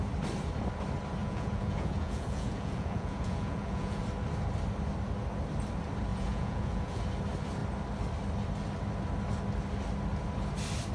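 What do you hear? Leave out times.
Diesel locomotive engine running steadily under the cab platform while the train rolls.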